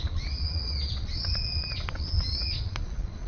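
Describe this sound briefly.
Wild songbird calling faintly, a series of short arched chirps.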